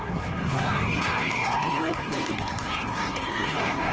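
Several high-pitched voices shouting short calls over one another during an Australian rules football match, loudest from about one to two seconds in, with a steady low rumble underneath.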